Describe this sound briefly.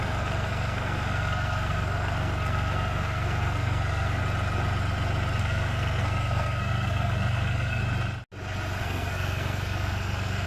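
LS compact tractor's diesel engine running steadily at low speed while the tractor carries a heavy load on its front pallet forks.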